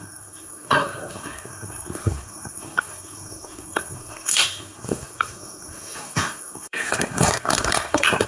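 Handling noise from a handheld phone: scattered small knocks, taps and rustles, with three brief high squeaks a second or so apart. About two thirds of the way through there is a sudden break, and after it the clicking and rustling come thicker.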